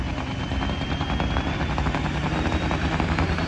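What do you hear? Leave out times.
Semi tractor's diesel engine running at full throttle while pulling a weight sled, under heavy load.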